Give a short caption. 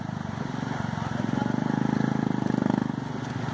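Motorcycle engine revving hard in about three surges as the bike is forced through a flowing stream crossing, over the steady rush of the water.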